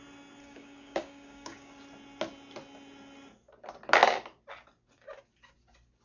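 Toy kitchen sink's pump faucet running, a steady hum with trickling water, which cuts off about three and a half seconds in, with a few plastic knocks over it. Then plastic toy dishes clatter and knock, the loudest knock just after the pump stops.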